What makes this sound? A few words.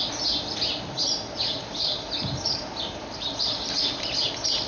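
birds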